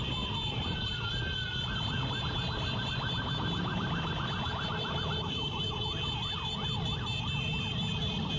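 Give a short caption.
A motorcycle convoy on the move: engines running and rising and falling in pitch, with sirens sweeping up and down over them several times.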